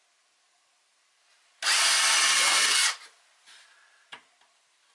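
Cordless drill running at full speed for just over a second, boring a pilot hole into the pine wall boards to keep the wood from splitting, then stopping suddenly. A faint small click follows.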